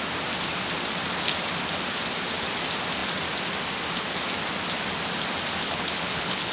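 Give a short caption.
Steady rain falling, an even hiss of drops with faint scattered ticks.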